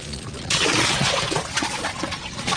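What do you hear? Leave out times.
Water trickling and splashing as a wet gill net is hauled aboard a small boat.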